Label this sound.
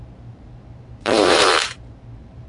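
fart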